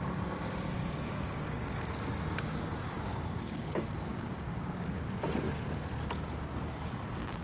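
Crickets chirping in steady high pulses, several a second, over a low rumble. A single sharp click about three and a half seconds in.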